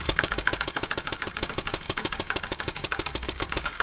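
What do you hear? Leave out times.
WGP Outkast autococker paintball marker, converted from pump to mechanical semi-auto, test-fired after its timing was set.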